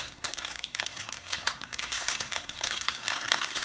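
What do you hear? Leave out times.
Plastic Sour Patch Kids candy bag crinkling as it is handled and rummaged through.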